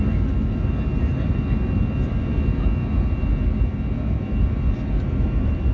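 Airbus A321 jet engines heard from inside the cabin as the airliner rolls along the runway: a loud, steady low rumble with a thin, steady high whine.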